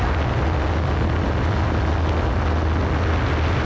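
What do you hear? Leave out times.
FlightStar ultralight's engine and propeller running at a steady cruise setting: a constant low drone under a broad rush of wind over the wing-mounted microphone.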